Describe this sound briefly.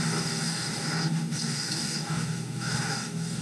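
A man's heavy, strained breathing while pressing a very heavy barbell: about four long forced breaths.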